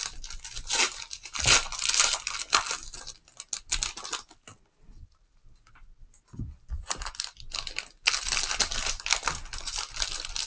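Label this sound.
foil wrapper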